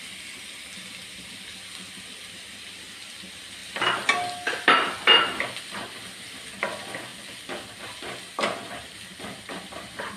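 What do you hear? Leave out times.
Chopped onions sizzling in hot oil in a non-stick kadai.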